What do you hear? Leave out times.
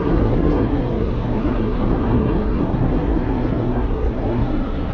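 Wind blowing over the microphone on a cruise ship's open deck at sea, over a steady low rumble from the ship.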